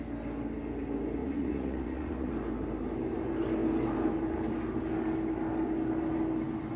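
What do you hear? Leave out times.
Low, steady engine hum of a passing motor vehicle.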